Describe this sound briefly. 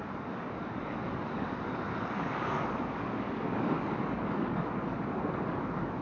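Steady traffic and road noise.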